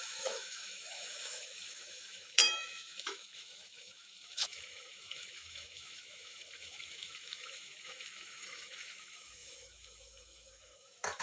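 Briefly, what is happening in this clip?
Desi chicken curry sizzling in a metal pot while it is stirred.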